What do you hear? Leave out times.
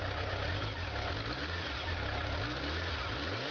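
Honda Nighthawk 750's air-cooled inline four-cylinder engine idling steadily through its stock muffler as it warms up after a cold start.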